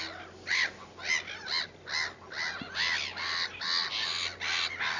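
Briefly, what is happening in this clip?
Black-headed gulls calling.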